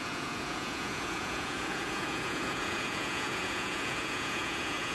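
Centrifugal blower fan running, its rush of air growing louder over the first few seconds as the speed-controller knob is turned up, then holding steady at high speed.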